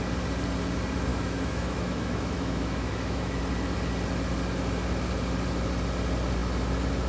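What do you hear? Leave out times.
Case CX210D excavator's diesel engine running steadily at a low, even idle.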